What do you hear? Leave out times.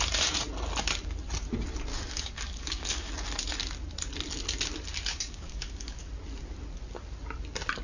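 Close-miked eating sounds of stir-fried Indomie Mi Goreng instant noodles with roasted seaweed and kimchi: wet chewing and mouth sounds as a dense run of small smacking clicks.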